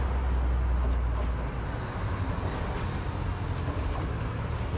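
Street traffic: a vehicle's engine rumbling close by, heaviest for the first couple of seconds, over a steady street din.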